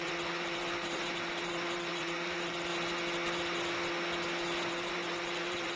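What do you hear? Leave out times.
Electric motor and propeller of a Multiplex Easystar RC plane running steadily in flight, heard close up from on board with rushing air noise.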